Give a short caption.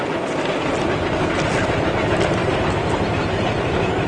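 Cumbres & Toltec narrow-gauge freight train behind a steam locomotive rolling along at a distance, wheels clattering on the rails.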